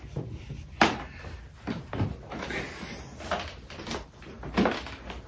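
Irregular knocks and thumps from a swivel chair being handled and carried, with footsteps; the loudest knocks come about a second in and about four and a half seconds in.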